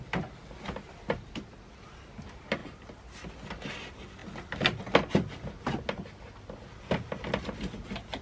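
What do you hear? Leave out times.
The plastic interior fan housing of a Fiamma Turbo Vent roof fan is handled and pushed up against the wooden ceiling cladding in a test fit, giving irregular clicks, knocks and plastic rattles.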